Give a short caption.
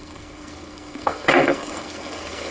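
Kitchen food-preparation sounds: utensils and dishes knocking and clinking.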